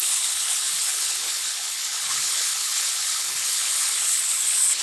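Tomato, green chillies and whole spices frying in hot oil in a kadai, a steady high sizzling hiss. A single sharp knock near the end.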